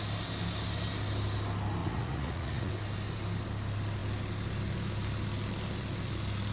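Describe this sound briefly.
Diesel engines of asphalt paving machinery, a pneumatic-tyred road roller and a tracked paver, running with a steady low hum.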